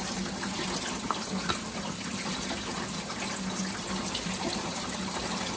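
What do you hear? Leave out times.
A steady rushing noise like running water.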